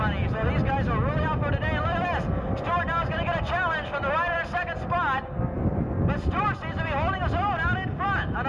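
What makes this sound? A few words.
motorcycle engine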